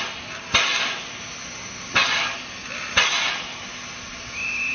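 Narrow-gauge steam locomotive pulling away slowly: four sharp exhaust chuffs spaced a second or more apart over hissing steam. A steady steam-whistle blast starts near the end.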